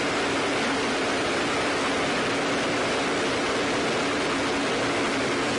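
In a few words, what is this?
jet engine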